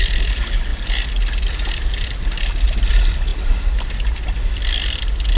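Wind rumbling on the microphone aboard a boat at sea, with water washing against the hull in a few short hissy surges.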